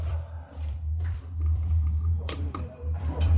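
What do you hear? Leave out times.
Pliers and gloved hands working wires at an electrical junction box: rustling and a few sharp clicks.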